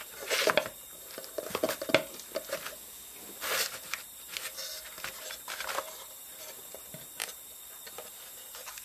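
Handling noises on a wooden tabletop: scattered light clicks, knocks and short rustles as a hand moves and opens a small wooden box of trinkets.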